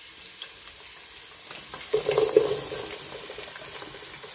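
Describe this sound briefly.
Hot oil sizzling in a pot as chopped onions are tipped in, with a few dull thuds from the onions landing.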